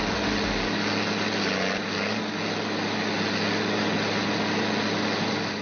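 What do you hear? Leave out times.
Single-shaft, low-speed, high-torque shredder grinding palm trunks into fibre, a steady machine drone under the noise of wood being torn.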